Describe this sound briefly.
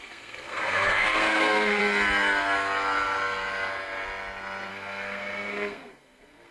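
Engine of a radio-controlled 3D aerobatic model plane in flight.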